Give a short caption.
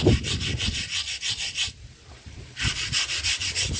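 A hand scrubber rubbed briskly back and forth over the rough face of a round grinding stone. The scrubbing comes in three spells of rapid, even strokes, with short pauses between them.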